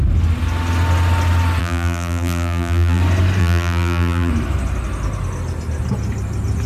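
Steady low rumble of motor vehicles and road noise, with a faint hiss of traffic over it.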